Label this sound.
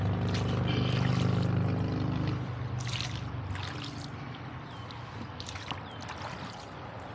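oars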